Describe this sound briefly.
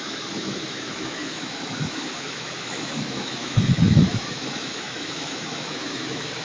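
Truckmount-powered rotary spinner tool cleaning tile and grout, a steady rushing hiss of its water spray and vacuum recovery.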